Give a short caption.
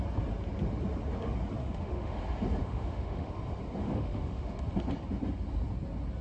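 Sanyo Electric Railway electric train running on the line, heard from inside the front of the car: a steady low rumble of wheels on rails, with occasional sharp clacks from rail joints and points.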